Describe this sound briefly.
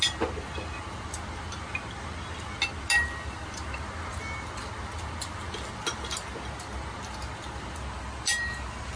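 Ceramic spoons and chopsticks clinking against porcelain soup bowls: a handful of sharp clinks spread out, several with a short ringing tone, over a steady low hum.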